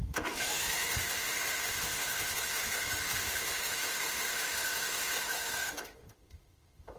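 18 hp Kohler engine of an Ariens Zoom zero-turn mower being cranked by its electric starter, on starter fluid and choke, turning steadily for about five and a half seconds and then stopping abruptly. It does not run right: the engine has a broken connecting rod.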